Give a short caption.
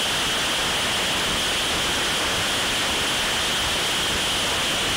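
Loud, steady wind noise rushing over the camera microphone on a motorcycle at motorway speed, without a break.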